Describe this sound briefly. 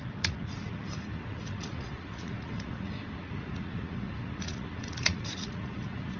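Scissors snipping a row of slits into a folded paper index card: irregular short snips.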